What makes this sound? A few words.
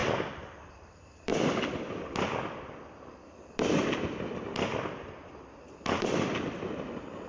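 fireworks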